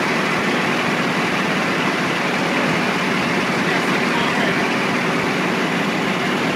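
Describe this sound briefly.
A crane truck's diesel engine runs steadily, driving the hydraulic loader crane that holds a sailboat aloft.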